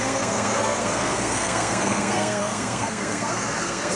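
Scania coach's diesel engine running steadily as the bus pulls away down the street, with voices faintly under it.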